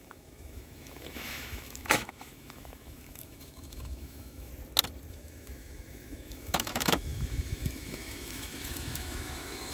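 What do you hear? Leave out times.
Small plastic and wooden model-railway accessories being handled and dropped into a plastic bin: a scattering of sharp clacks and knocks.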